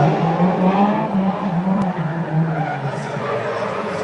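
Competition car's engine revving hard, its pitch rising and falling, with tyres squealing as it slides through a gymkhana cone course. A sharp click about two seconds in.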